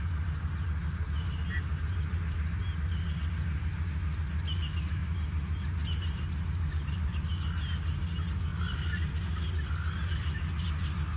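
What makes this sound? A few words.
bird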